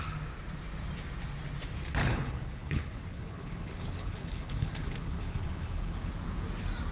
兒三公園, Gongguan Township - in the Park
in the Park, traffic sound, play basketball, Child, Binaural recordings, Sony PCM D100+ Soundman OKM II
Gongguan Township, Miaoli County, Taiwan